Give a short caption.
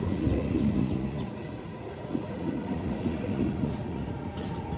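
Tangara electric multiple-unit train running in along the platform.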